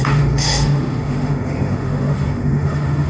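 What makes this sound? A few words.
ladle and pot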